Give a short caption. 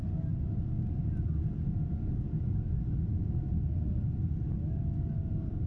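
Cabin noise inside a Boeing 777-300ER moving slowly on the ground: a steady low rumble from its GE90-115B engines and rolling gear.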